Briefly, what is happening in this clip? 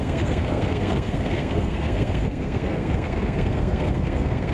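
Wind rushing over a camera mounted outside a moving car, with tyre and road noise: a loud, steady rumble.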